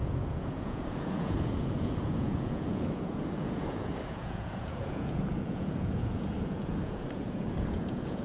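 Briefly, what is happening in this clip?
Ocean surf washing and foaming over a rock ledge, with wind buffeting the microphone.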